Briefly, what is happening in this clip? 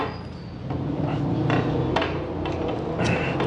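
A run of sharp clicks, knocks and light clinks from handling: the camera is moved about while a glass beer bottle is handled to be opened.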